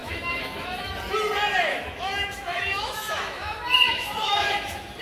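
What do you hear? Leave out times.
8.5-inch rubber dodgeballs thrown, striking and bouncing on a hardwood gym floor, several sharp smacks ringing in a large echoing hall, over players' overlapping shouts and calls.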